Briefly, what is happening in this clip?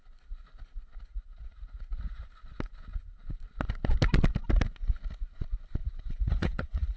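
A camera strapped to a cockerel's back rubbing and knocking against the moving bird, a rough rustling rumble with many sharp clicks.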